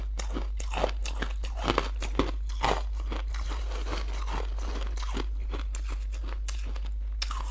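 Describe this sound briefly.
Close-up crunching and chewing of frozen ice chunks: a dense, continuous run of crisp cracks and crunches, over a steady low hum.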